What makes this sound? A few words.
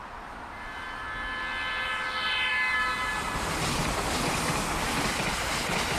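train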